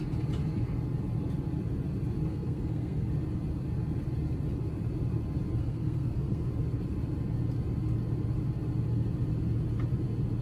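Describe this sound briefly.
Steady cabin rumble of an Airbus A350-900 in flight: the Rolls-Royce Trent XWB engines and the airflow over the fuselage make one even, deep drone that holds level throughout.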